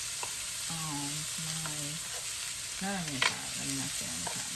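Shredded mushrooms and sliced onions sizzling in a nonstick frying pan while a plastic spatula stirs them, scraping and clicking against the pan, with one sharp knock a little before three and a half seconds in.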